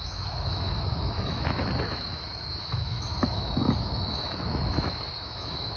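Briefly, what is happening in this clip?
Insects, crickets or similar, trilling steadily at a high pitch, with a low rumble underneath and a few faint soft knocks.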